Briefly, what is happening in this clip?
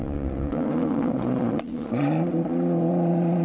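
BMW X3 M Competition's twin-turbo straight-six, stage-1 tuned and running without its particulate filter or mid-pipe, pulling hard under acceleration.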